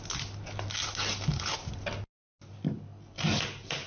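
Dry, papery onion skin being scraped and torn off with a small knife, a run of crackly rustles. After a short break, three or four sharp knocks of a knife cutting through the peeled onion onto a wooden cutting board.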